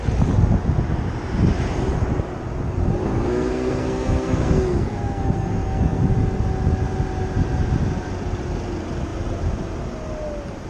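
Wind buffeting the microphone over the running engine and drive of a Kymco Agility City 50cc scooter, a small four-stroke with belt-drive automatic transmission. Its hum holds steady, then drops in pitch and quietens near the end as the scooter slows.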